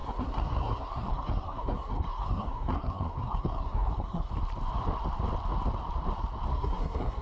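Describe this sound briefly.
Steady wind rush and road rumble on the microphone of a bicycle-mounted action camera, riding at about 28 mph.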